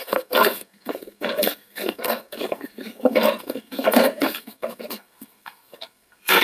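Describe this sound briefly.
Chunks of raw elephant foot yam dropped by hand into an aluminium pressure cooker: a run of irregular knocks and clatters as pieces hit the pot and each other, thinning out and ending with a couple of last knocks.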